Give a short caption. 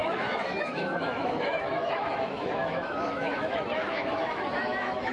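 A crowd chattering.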